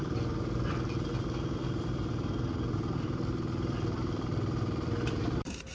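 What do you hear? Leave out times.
A small engine running steadily at a constant speed.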